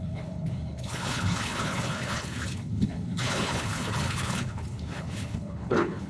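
Water poured from a small plastic bucket onto a heap of dry mortar mix, in two pours of a second or so each, then a single sharp knock near the end.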